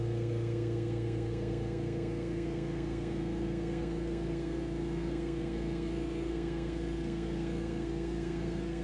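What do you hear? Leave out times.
Ford Transit Custom's 2.2 diesel engine, heard from inside the cab, running steadily at held-up revs of around 3000 rpm to flush DPF cleaning fluid through the particulate filter.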